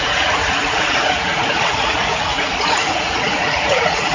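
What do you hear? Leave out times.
Rocky stream rapids, water rushing and churning over and between boulders in a steady, even rush.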